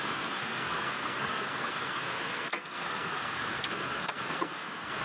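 A steady rushing hiss of background noise, with a few faint clicks near the middle and towards the end.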